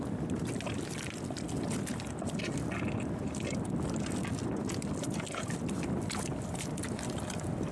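Irregular crunching and squelching of wet mud and shingle as a buried iron anchor is twisted and worked free, over a steady rush of wind and water.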